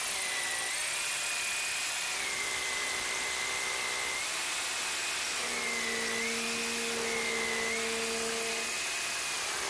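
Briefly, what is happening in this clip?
Bosch hammer drill boring into a load-bearing wall's footing, running continuously with its whine wavering up and down in pitch.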